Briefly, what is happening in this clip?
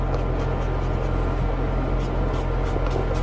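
Winsor & Newton Brushmarker alcohol marker scratching across paper in quick, repeated short strokes, colouring in a filled area.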